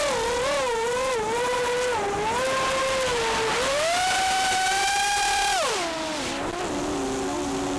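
Cobra 2204 2300kv brushless motors and propellers of an FPV racing quadcopter whining with the throttle, heard from the onboard camera with wind noise. The pitch wavers, climbs and holds high from about three and a half seconds in, drops sharply about two seconds later, then climbs again near the end.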